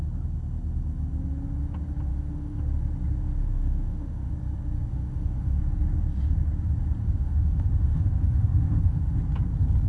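Porsche 911 GT3's flat-six engine heard from inside the cabin, running at low revs as the car pulls away slowly in first gear. A steady low drone with a faint humming tone that rises a little about a second in, then holds, and the level edges up slightly in the second half.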